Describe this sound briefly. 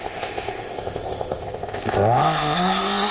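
Two-stroke chainsaw cutting in short bursts. It revs up and drops back to idle about a dozen times, in four groups.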